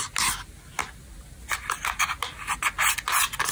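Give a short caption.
Plastic spatula scraping pressed powder makeup out of a compact.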